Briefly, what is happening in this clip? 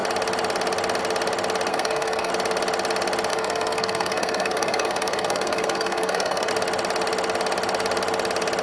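8mm film projector running steadily: a constant mechanical hum of its motor and film transport, unchanging throughout.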